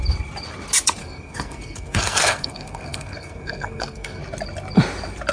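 A few sharp clicks and knocks at a metal dog bowl on a concrete floor, the loudest about two seconds in, over a steady high chirping of insects.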